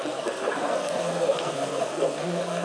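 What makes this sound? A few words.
scuba bubbles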